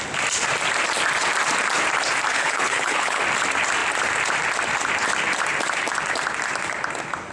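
Crowd in the bleachers applauding: many hands clapping, starting just after the beginning, holding steady, then dying away near the end.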